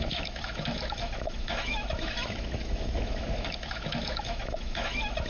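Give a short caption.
Water in a pool heard from below the surface: a steady muffled rumble of churning water and bubbles, with many scattered small clicks and knocks.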